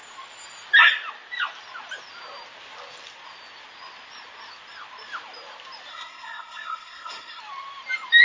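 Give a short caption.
Golden retriever puppies yipping and barking in short, high-pitched calls while they play.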